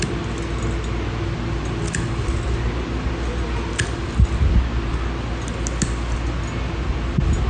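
Nail nippers snipping through a thick, crumbly toenail: sharp clicks a second or two apart over a low background hum.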